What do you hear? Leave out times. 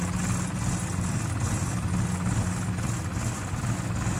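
Small farm tractor's engine running steadily at idle.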